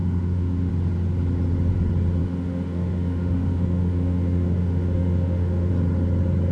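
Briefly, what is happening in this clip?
Tracked rice combine harvester running steadily while cutting and threshing rice: a constant engine hum with machinery clatter over it, growing louder as the machine comes closer.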